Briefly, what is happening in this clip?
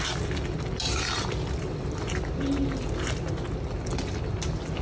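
A slotted spatula stirring thick chilli sambal with beef lung in a metal wok, with irregular scrapes and knocks against the pan over a low, steady sizzle as the sauce cooks down and thickens.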